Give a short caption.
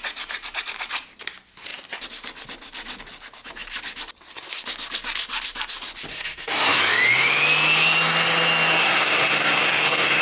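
Hand sanding of a walnut knife handle with 180-grit sandpaper: fast back-and-forth rubbing strokes with a few brief pauses.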